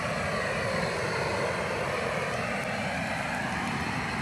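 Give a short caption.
Handheld weed-burner torch burning with a steady jet-like rush of flame.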